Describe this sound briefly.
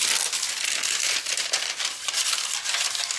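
A sheet of decoupage paper rustling and crinkling as it is handled and folded, in small irregular crackles.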